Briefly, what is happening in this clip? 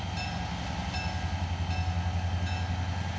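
Wheeling & Lake Erie diesel locomotive's engine running under load as it pulls slowly away, its drone swelling and easing.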